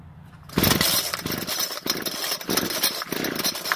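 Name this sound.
string trimmer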